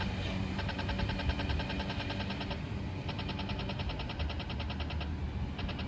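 Accessible pedestrian crossing signal ticking rapidly, about ten ticks a second, in bursts of about two seconds with short breaks, over the low hum of street traffic.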